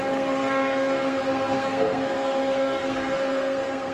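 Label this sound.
sawmill machinery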